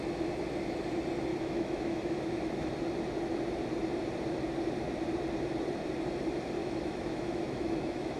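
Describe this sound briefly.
Steady in-flight cabin noise of a Boeing 757-200 in descent: the even rush of airflow and engine drone.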